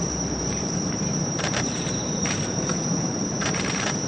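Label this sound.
camera shutter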